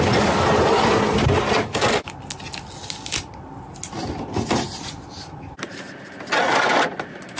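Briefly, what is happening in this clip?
Clear plastic toy packaging crinkling and crackling as it is handled, in several bouts with short quiet pauses between, dotted with sharp clicks and taps.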